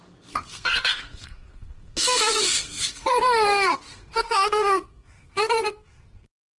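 Laughter in about four short, high-pitched peals that fall in pitch.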